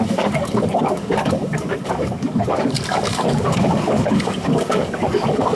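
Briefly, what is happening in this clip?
Small waves lapping and slapping against the hull of a boat at sea, an irregular run of splashes and knocks.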